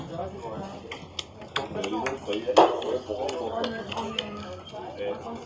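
Indistinct voices talking in a room, broken by several sharp clicks and knocks. The loudest knock comes about two and a half seconds in.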